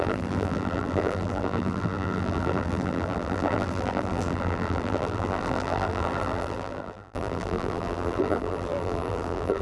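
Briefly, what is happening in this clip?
Resort Asunaro HB-E300 series hybrid railcar running along the track, heard from inside: a steady low running hum with wheels clicking over the rail joints.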